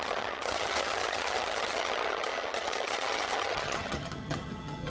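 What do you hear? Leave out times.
Fireworks barrage: a dense, continuous rapid crackle of shell bursts and reports, like machine-gun fire.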